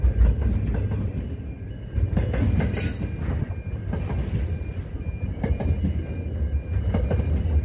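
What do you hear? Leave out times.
Container freight train rolling past at close range: steel wheels clattering over the rails.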